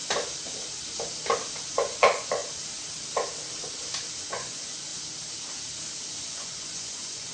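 Onions sizzling in a stainless steel pot, with a wooden spoon stirring and knocking against the pot several times in the first half, the loudest knock about two seconds in. After that only the steady sizzle continues.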